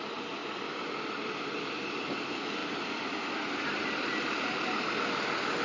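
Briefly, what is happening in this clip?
City bus engine running close by, a steady rumble that grows louder as the bike draws up alongside the bus.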